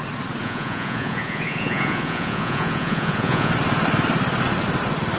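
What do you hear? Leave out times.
Outdoor ambience: short high bird chirps repeating throughout over a steady hiss.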